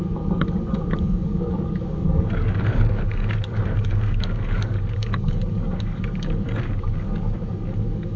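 Tennis balls being hit and bouncing on an outdoor hard court: scattered short, sharp knocks over a steady low rumble.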